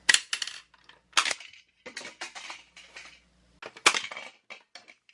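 Hard plastic clicks and clatter from a toy Mack hauler truck, its trailer's rear door and ramp being worked. There are three sharp snaps, about half a second, a second and a half and three and a half seconds in, with lighter rattles between them.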